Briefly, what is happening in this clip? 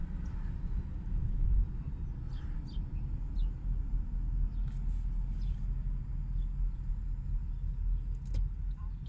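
Low road and engine rumble heard from inside a moving vehicle in city traffic.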